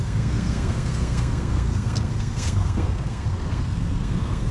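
Steady low rumble of street traffic, with a few faint clicks about two to three seconds in.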